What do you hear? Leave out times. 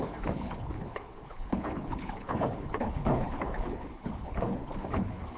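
Small waves lapping and slapping against the side of a small boat in quick, irregular splashes, over a low rumble of wind on the microphone.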